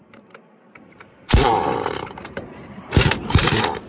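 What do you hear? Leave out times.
Power wrench undoing the wheel nuts of a tractor trolley: a few faint clicks.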